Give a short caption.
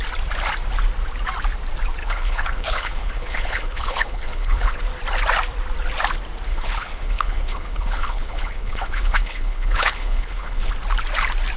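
Bubbling, trickling water: irregular small bubble pops and splashes over a steady low rumble, like an underwater or aquarium sound bed.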